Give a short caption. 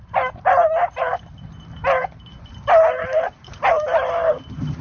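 Beagle baying: a quick run of short bays.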